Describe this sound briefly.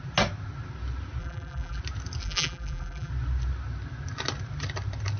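An egg tapped several times against the rim of a porcelain bowl to crack its shell: a few sharp, irregular clicks.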